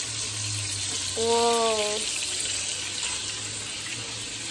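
Köfte (meatballs) frying in oil in a pan: a steady sizzle over a low hum. A person's voice is heard briefly, about one and a half seconds in.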